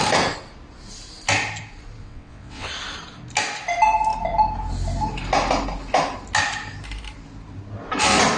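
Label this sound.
sewing machine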